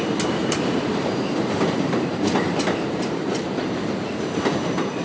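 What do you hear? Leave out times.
R160A subway train pulling out and passing close by on elevated track.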